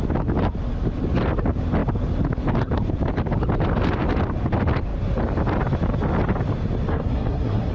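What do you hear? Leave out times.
Motorcycle ride heard through an onboard camera's microphone: engine running with steady tones under wind noise.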